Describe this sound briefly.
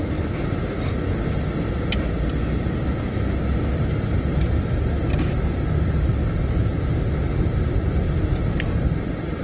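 Steady low rumble of a moving road vehicle, engine and tyre noise running evenly, with a few faint clicks.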